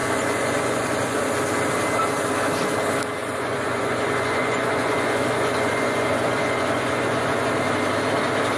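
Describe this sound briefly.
Massey Ferguson 5455 tractor running steadily under load while it drives a Kuhn rotary rake, heard from inside the cab. A few faint clicks and knocks sound over it.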